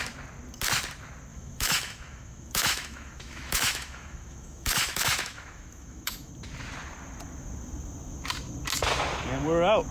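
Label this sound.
rifle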